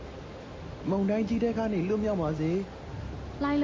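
Steady hiss of rain and storm noise, with a voice speaking over it from about a second in and again near the end.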